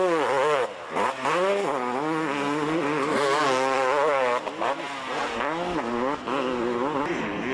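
Two-stroke motocross bike engines revving hard. The pitch rises and falls in repeated sweeps as the throttle is worked, then holds steadier near the end.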